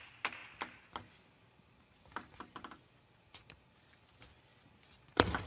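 Light, scattered taps of a table tennis ball between points, about three a second at first and then a few at a time. About five seconds in comes a sudden loud knock, and louder hall noise follows.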